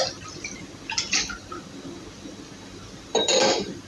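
Kitchen glassware handled as a glass of milk is poured into a glass mixing bowl: a few light clinks, then a louder clatter about three and a half seconds in.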